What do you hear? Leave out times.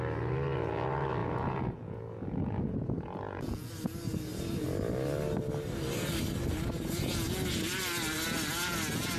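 Quad ATV engines revving up and down as the machines climb a sand dune, the pitch rising and falling with the throttle.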